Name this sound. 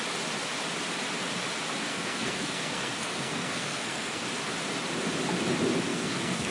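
thunderstorm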